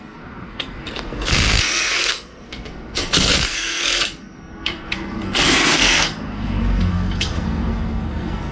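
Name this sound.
power tool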